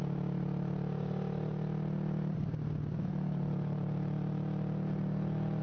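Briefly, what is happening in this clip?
Kawasaki Ninja 250 carburetted parallel-twin engine running steadily at cruising speed, heard from the rider's position.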